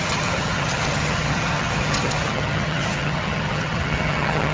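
Charcoal fire crackling under a wire grill of pork spare ribs, with a few light clicks over a steady low hum.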